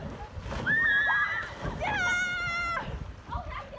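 Girls shrieking as they leap into a swimming hole: two long, very high-pitched held shrieks, one about a second in and another from about two seconds to three, over water splashing.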